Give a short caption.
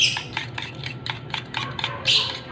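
A fork scrapes and taps chocolate cake batter out of a bowl into a metal tin, giving a run of quick clicks and scrapes. Birds chirp in the background.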